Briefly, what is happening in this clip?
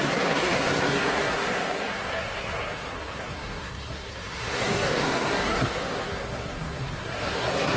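Small waves breaking on a beach of smooth, round black pebbles, each surge washing up and drawing back so the pebbles roll and clatter.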